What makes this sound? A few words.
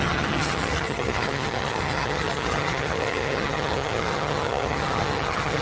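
passing train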